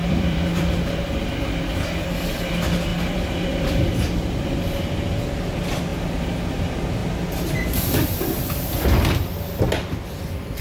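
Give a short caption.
ZiU trolleybus cabin while riding.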